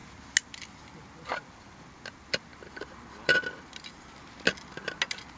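Hands handling a small Goal Zero–style LED lantern, fitting its shade and mounting it on a mini tripod: a string of sharp, irregular clicks and knocks of plastic and metal parts, about eight in all.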